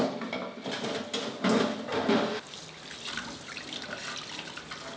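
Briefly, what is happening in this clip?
Tap water running into a stainless steel sink bowl of eggs while they are scrubbed one by one with a sponge, with splashing and a few sharp knocks as the eggs are handled.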